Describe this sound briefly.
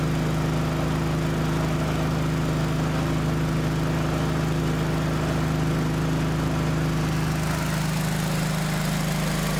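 Kohler 30 hp V-twin engine of a hot-water pressure washer running steadily.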